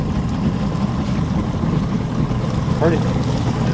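Boat motor running steadily at slow trolling speed, a continuous low rumble, with water and wind noise over it.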